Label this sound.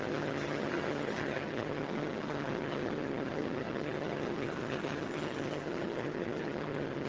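freight train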